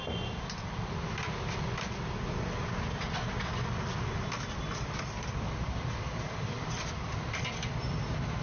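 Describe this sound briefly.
Scattered light taps and clinks of a metal spoon against a steel tray and counter while a chicken shawarma roll is filled, over a steady low rumble of street traffic.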